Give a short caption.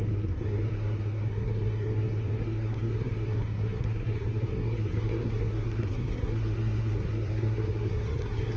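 Air Tractor 402B's Pratt & Whitney PT6A turboprop and propeller running at high power during a heavy-weight take-off roll, heard from inside the cockpit as a loud, steady drone.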